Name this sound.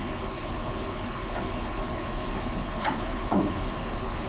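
angle gauge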